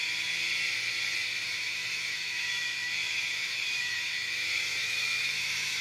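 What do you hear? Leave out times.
Snowmobile engine running steadily at trail-riding speed, heard from on board the sled.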